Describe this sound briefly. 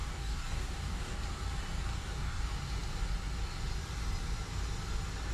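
DAF XF truck on the move: steady diesel engine drone and road noise, heaviest in the low end, with faint steady whines running through.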